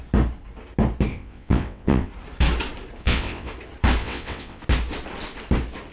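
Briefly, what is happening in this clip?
A hanging heavy punching bag struck over and over, each hit a sharp thud.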